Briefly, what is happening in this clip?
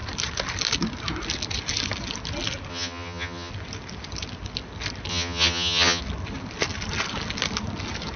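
Soggy plastic wrapping being peeled and torn open by rubber-gloved hands: irregular crinkles and crackles with a few sharper clicks.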